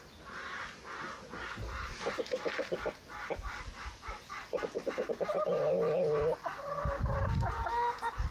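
Chickens clucking: two quick runs of rapid clucks, then a longer drawn-out call about five and a half seconds in. A brief low rumble comes near the end.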